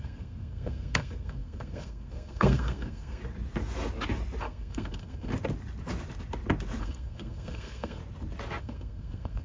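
Scattered clicks, knocks and rustling from a suede-covered car rear package tray being handled and turned over, with a sharp click about a second in and a louder knock and rustle a little later, over a steady low hum.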